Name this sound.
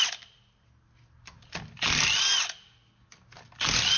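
impact wrench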